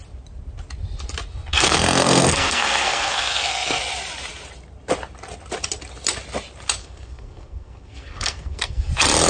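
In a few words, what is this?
hammer drill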